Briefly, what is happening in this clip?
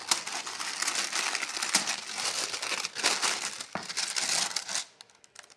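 Tissue paper crinkling and rustling as it is pulled open and folded back by hand.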